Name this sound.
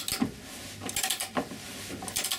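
torque wrench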